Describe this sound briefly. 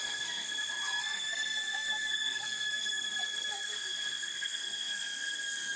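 Ground spark-fountain firework going off with a loud, steady high whistle over a hissing spray of sparks.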